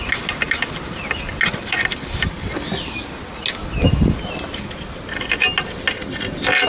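Light metallic clicks and clinks of a long alternator mounting bolt being worked out of its bracket by hand and with tools. There is a dull thump about halfway through and a quicker run of clicks near the end.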